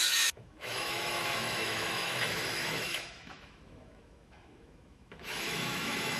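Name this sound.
cordless drill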